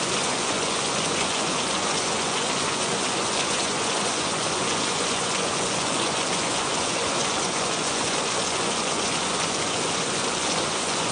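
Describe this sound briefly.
Continuous rain falling: a dense, even hiss of raindrops that holds at one level.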